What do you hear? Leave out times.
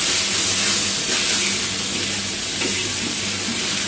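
Water spinach sizzling in hot oil in a wok as it is stir-fried, with the metal spatula scraping and tapping against the pan.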